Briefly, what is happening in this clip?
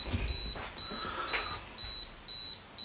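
Canon 5D Mark III self-timer beeping in a countdown.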